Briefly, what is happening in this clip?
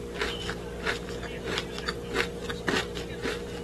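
Chocolate crunch bar being bitten and chewed.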